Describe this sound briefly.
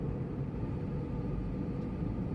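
Steady in-flight cabin noise of an Airbus A320-214, heard from a window seat over the wing: the drone of its CFM56-5B turbofan engines mixed with the rush of airflow.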